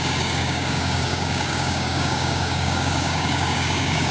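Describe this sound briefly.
Diesel tractor engine running at a steady drone while it drives a tractor-mounted hydraulic road-sweeper brush along the road.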